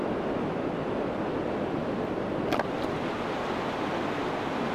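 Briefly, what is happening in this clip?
Loud, steady rushing of water.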